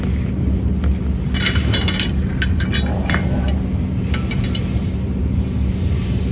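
Metal tube frame parts of a swing chair clinking and knocking against each other as they are handled: a cluster of sharp metallic clinks with a short ring about one and a half to three and a half seconds in, and a few fainter ones near four and a half seconds.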